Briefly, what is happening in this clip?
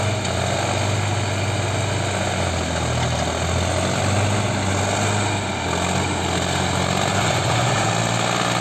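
Diesel farm tractor engine pulling a trolley loaded with earth through mud.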